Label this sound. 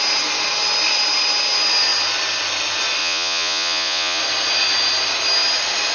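circular saw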